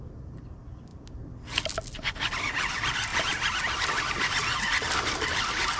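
From about a second in, a steady rush of noise full of small clicks sets in and slowly grows louder: a baitcasting reel being cranked and water splashing as a bass hits the popping frog and is fought in.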